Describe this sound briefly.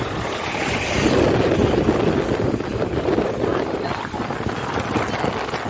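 Car driving on a wet road in the rain: steady rushing wind noise on the microphone mixed with tyre noise from the wet surface.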